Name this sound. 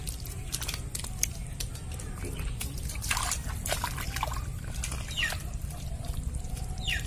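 mud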